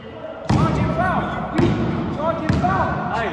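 Basketball bouncing on a wooden sports-hall floor, about once a second, four bounces with the hall's echo after each.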